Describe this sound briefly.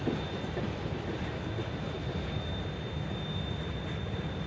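Freight train cars rolling past in a steady, loud rumble of steel wheels on rail.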